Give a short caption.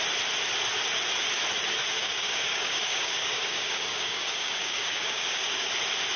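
Waterfall pouring steadily into a canyon plunge pool, a loud, even rush of water.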